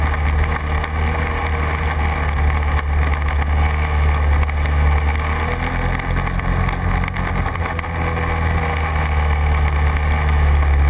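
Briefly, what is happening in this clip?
Quad bike engine running under way, its pitch shifting up and down in steps several times as the speed changes.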